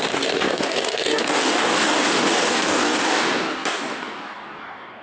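Fast-fused fireworks going off in a dense volley of sharp crackling reports that merge into a continuous loud rumble for about three and a half seconds. One more sharp bang comes near the end, and then the sound dies away.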